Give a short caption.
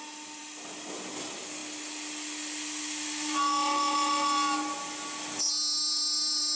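Aluminium profile CNC machining center's spindle running with a steady whine while its cutter drills and mills the aluminium profile.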